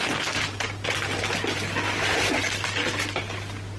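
Tissue paper and packaging crinkling and rustling as a pair of slippers is unwrapped, busiest at the start and tapering off after about three seconds.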